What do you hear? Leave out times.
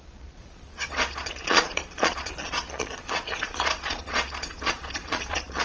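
A person chewing food close to the microphone.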